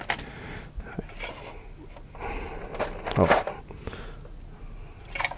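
Soft crinkling of clear plastic parts bags and scattered light clicks of plastic figure parts being handled, with a short vocal murmur a little past halfway.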